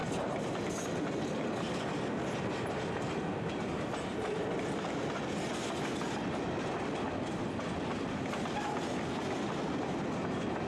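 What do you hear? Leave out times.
Freight cars of a Canadian National mixed freight train rolling past close by: a loud, steady rolling noise of steel wheels on the rails with the clanking of the cars.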